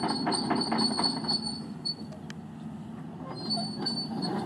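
Steel crawler tracks of a Hyundai 160LC-7 excavator squealing and clanking in a fast, even rhythm as the machine travels, over the steady rumble of its diesel engine. The clanking eases off midway and picks up again near the end.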